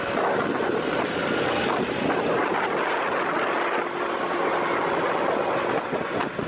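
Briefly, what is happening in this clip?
Heavy wind rushing on the microphone at road speed over a trail motorcycle's engine running.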